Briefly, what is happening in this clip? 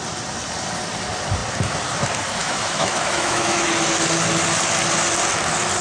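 N-gauge model train running past on sectional track.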